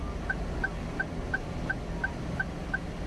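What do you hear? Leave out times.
Turn-signal indicator of a Daihatsu Move Custom ticking at an even pace inside the cabin while the car waits to turn left, over the low hum of the idling engine.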